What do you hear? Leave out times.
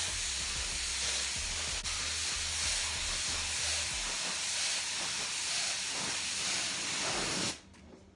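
Compressed-air gravity-feed spray gun spraying green paint.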